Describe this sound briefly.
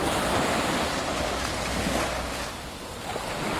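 Mediterranean surf washing up a sandy beach and drawing back, swelling and ebbing in slow waves, with wind rumbling on the microphone at times.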